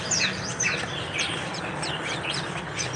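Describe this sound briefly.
Caged white-eyes (pleci) chirping: many quick, thin, high notes that slide downward and overlap one another, over a faint steady low hum.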